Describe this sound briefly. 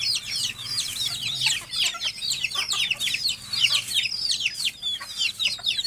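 A flock of young chicks peeping without pause: many short, high chirps, each falling in pitch, overlapping one another.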